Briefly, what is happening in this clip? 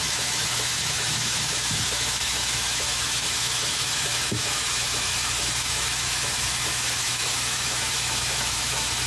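Steady sizzling hiss of food frying in a pan on the stove. A few soft knocks sound on a plastic cutting board as pieces of kimchi are laid down.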